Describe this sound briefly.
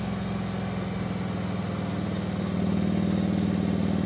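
Harley-Davidson V-twin running under way on a motorcycle ridden up a winding mountain road. The engine note steps down a few times and picks up again as the throttle is eased off and reopened through the bends.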